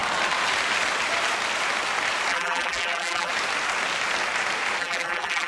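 Audience applauding after a punchline, a dense, steady clapping that eases slightly toward the end.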